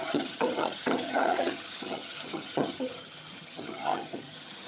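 Wooden spatula scraping and stirring spice paste, lemongrass and leaves as they fry in a little oil in a non-stick pot, over a low sizzle. The scraping strokes come irregularly and stop about four and a half seconds in, leaving only the sizzle.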